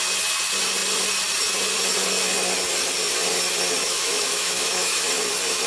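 Handheld electric angle grinder (disc grinder) running steadily at full speed as its disc grinds into the plastic stem of a toothbrush head. It gives an unbroken motor hum over an even grinding hiss.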